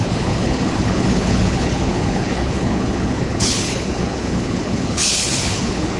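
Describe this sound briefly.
A locomotive-hauled passenger train rolling slowly past while shunting in reverse: a steady rumble of wheels on rail with a low diesel hum.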